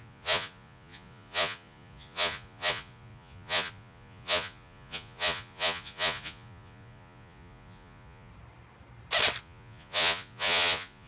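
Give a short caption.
Ares Amoeba AM-013 Honey Badger airsoft electric rifle firing on semi-auto.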